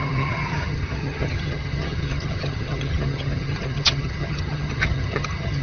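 Eating noodles with chopsticks from a bowl: quiet mouth and utensil sounds with a few sharp clicks, the clearest about three and a half seconds in, over a low steady rumble.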